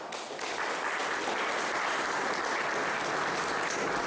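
Audience applauding, starting suddenly and holding steady throughout.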